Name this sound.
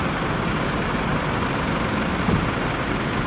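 diesel locomotive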